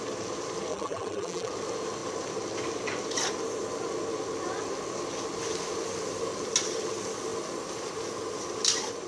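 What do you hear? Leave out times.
Stir-frying in an aluminium wok: a metal spatula stirs and scrapes vegetable stalks and meat while they sizzle in the hot pan. Sharp clinks of the spatula against the wok come in clusters.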